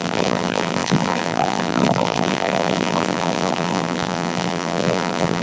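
A horse's hooves striking muddy, partly icy ground as it runs off, irregular hoofbeats for about the first three seconds that then fade, with a few more near the end.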